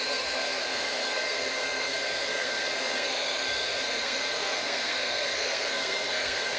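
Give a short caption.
Hot-air plastic welding gun blowing steadily as HDPE welding rod is fed through its tip along a tank seam: an even rush of air with a steady high whine from the blower.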